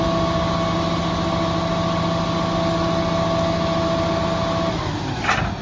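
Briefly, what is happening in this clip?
Freightliner roll-off truck's diesel engine running steadily, driving the hydraulic hoist as a loaded dumpster is pulled up onto the bed, with a steady whine over the engine drone.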